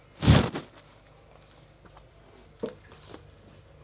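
Cardboard LP record sleeves being handled and flipped through: one loud brushing thump about half a second in, then two faint clicks of sleeves near the end.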